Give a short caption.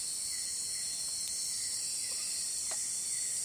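Night insect chorus.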